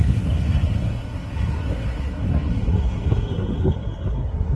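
415 series 1500-subseries electric multiple unit pulling slowly away from the platform: a steady low rumble of the train with a faint steady hum, and a few light knocks around the middle.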